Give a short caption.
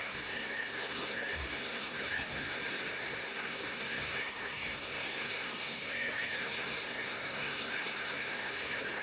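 Tresemmé Salon Smooth Professional hair dryer running steadily, a rush of blown air over a steady high motor whine.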